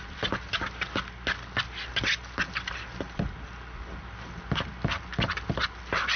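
Hands kneading a raw ground pork mixture in a plastic bowl: irregular wet squelches and slaps, with a short lull about halfway through.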